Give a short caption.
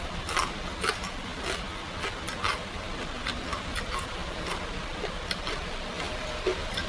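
Irregular light clicks and clinks of small hard objects over a steady hiss.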